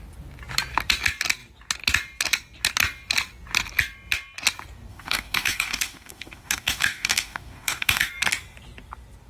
Sound effects > Human sounds and actions
For a time when you need to keep paper together.
homework, office, stapler, supplies, work